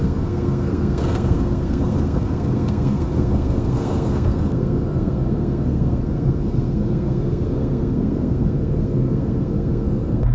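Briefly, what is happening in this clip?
A New Holland tractor's engine running steadily while its front loader lifts and carries a wooden solar kiln, with scattered knocks and clatters.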